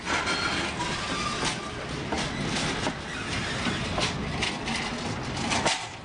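Railway coaches and a caboose rolling past on jointed track, their wheels clacking over the rail joints, with the rumble easing as the last car goes by near the end.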